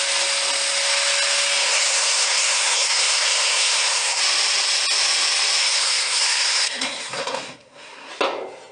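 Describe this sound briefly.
Corded angle grinder grinding the cut edge of a steel motorcycle rear fender, running steadily with a steady whine while it shapes the corner.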